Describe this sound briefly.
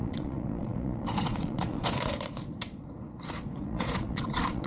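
Raw celery stalk being bitten and chewed close to the microphone: a steady run of crisp, wet crunches and crackles.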